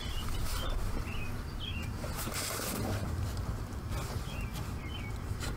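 Small birds chirping faintly and intermittently in the background over a steady low outdoor hum, with a brief rustle of handling noise a little before the middle and a few light clicks.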